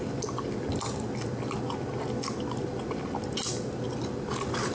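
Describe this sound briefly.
A person chewing a mouthful of food, with sharp wet mouth clicks and smacks at irregular intervals.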